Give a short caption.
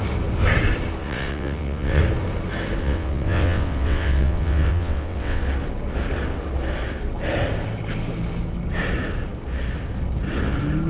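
Wind rushing and buffeting over the microphone of a camera on a moving road bike.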